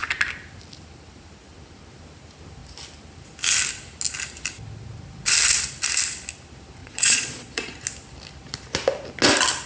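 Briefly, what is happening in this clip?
Hard plastic clicking and clattering as a plastic phone case and small craft pieces are handled over glass dishes of slime. There are a dozen or so short rattling bursts.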